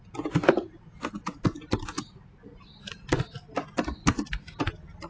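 Typing on a computer keyboard: quick runs of key clicks with a short pause about halfway.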